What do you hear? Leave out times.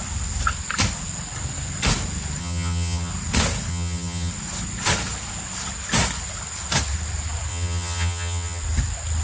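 A series of sharp knocks, about seven of them, irregularly spaced, over a steady high-pitched insect buzz.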